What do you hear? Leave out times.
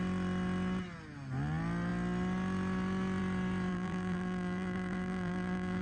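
Small 23cc Maruyama two-stroke brush cutter engine revved to full throttle and held at a steady high pitch.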